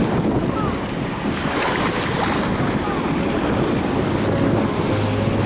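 Wind buffeting the microphone in a steady low rumble, over small waves washing and splashing in shallow sea water.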